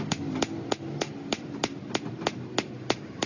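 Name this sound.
hammer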